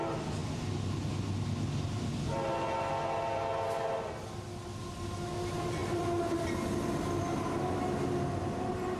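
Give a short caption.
A freight locomotive's multi-note air horn sounding long and short blasts again and again at a grade crossing, over the low rumble of the diesel engine.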